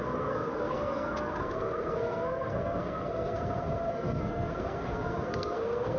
Binckhorst - Luchtalarm Test Dec 2011
Monthly Dutch sirens test in the industrial area of Binckhorst. Binaural recording.
Binckhorst Mapping Project